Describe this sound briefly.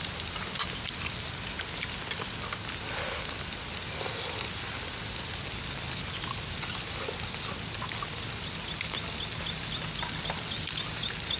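Moo kratha pan over a charcoal stove sizzling and bubbling steadily, with scattered sharp clicks of chopsticks against the metal pan and bowls as the diners pick up food.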